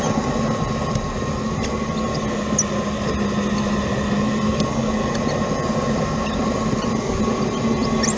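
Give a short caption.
CAT 235 excavator running steadily at working load with a constant engine-and-hydraulics hum.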